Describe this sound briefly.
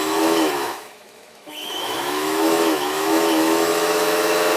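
Electric sewing-machine motor stitching embroidery fill.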